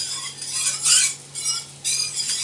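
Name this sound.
stirring spoon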